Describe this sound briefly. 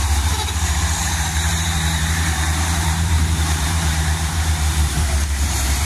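Mitsubishi Fuso FN 527 dump truck's diesel engine pulling uphill as it passes close by: a deep, steady engine drone.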